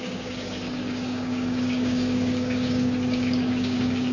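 Water running, growing a little louder over the first two seconds, over a steady low hum.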